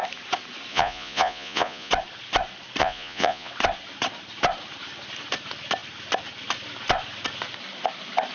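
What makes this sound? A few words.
knife chopping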